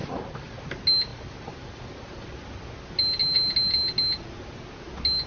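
Air fryer's touch control panel beeping as its buttons are pressed to set the time and temperature (10 minutes at 200 °C). There is a single short beep about half a second in, a quick run of beeps a little past the middle, then two more single beeps. A brief clatter comes at the start.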